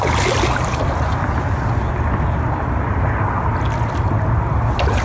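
Water sloshing and splashing against shoreline rocks as a hooked brown trout thrashes near the surface, with sharper splashes about half a second in and again near the end, over a steady low rumble.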